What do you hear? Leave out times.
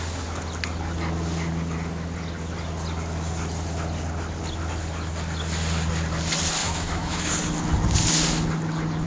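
Alaskan Malamute panting.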